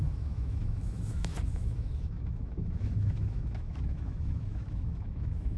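Road noise heard inside the cabin of a Tata Tiago EV: a steady low rumble of tyres and suspension on a rough, unpaved road, with a sharp click about one and a half seconds in.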